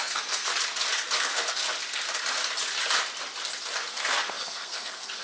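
Bacon frying in a pan: a steady sizzle studded with many small pops and crackles, with a couple of louder crackles about three and four and a half seconds in.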